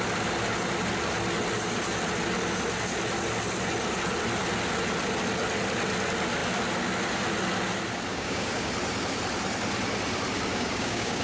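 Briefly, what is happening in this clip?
Sawmill band saw running and cutting a bayur log: a loud, steady whir of the blade over the drone of the mill's motor.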